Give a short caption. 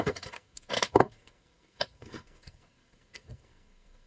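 Plastic model-kit runners being clipped with side-cutting nippers: sharp snips and clicks at irregular intervals.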